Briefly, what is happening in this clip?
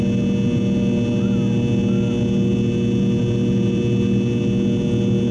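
Rolls-Royce Tay turbofan of a Fokker 70 airliner, heard inside the cabin right beside the rear-mounted engine, running steadily at climb power after takeoff. It is a loud even rush with a deep hum and several steady whining tones that do not change.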